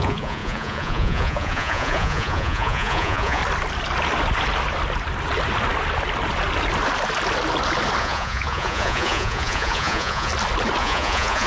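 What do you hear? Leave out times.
Shore water sloshing and wind buffeting the microphone while a fishing kayak is wrestled out of the water. A few loud knocks and thumps come through.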